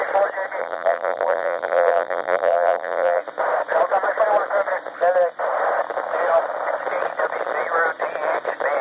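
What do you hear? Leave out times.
Amateur radio operators' voices relayed through the AO-91 FM satellite, played from a radio receiver's speaker. The speech is thin, like a telephone, with a hiss behind it and scattered brief crackles.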